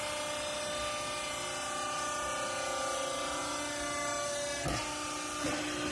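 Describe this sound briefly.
Hydraulic power unit of a vertical used-clothes baler running with a steady hum.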